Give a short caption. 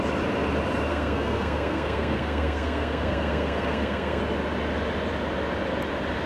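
A diesel train running past the platform, a steady mechanical rumble with an engine note that rises slowly in pitch as it gathers speed.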